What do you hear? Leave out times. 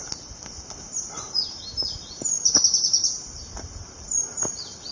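Small forest birds chirping in short, high, quick phrases over a steady high insect drone.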